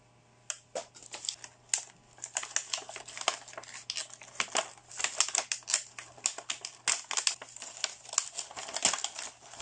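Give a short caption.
Clear plastic wrapping on a toy case crinkling and crackling under the fingers as it is handled and worked off, in dense rapid crackles.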